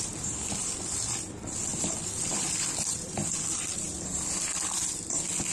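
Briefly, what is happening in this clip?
A hand kneading and squeezing a thick, coarse urad dal dough in a stainless steel bowl: faint, irregular squishing with small scrapes and taps against the bowl.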